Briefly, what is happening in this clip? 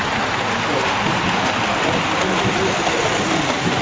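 Hornby tinplate model train running along tinplate track, a steady, even running noise of its wheels on the rails.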